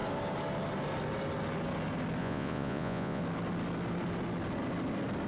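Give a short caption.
Ford Mustang GT's V8 through a Borla ATAK exhaust, loud, passing with its note sliding up and down in pitch.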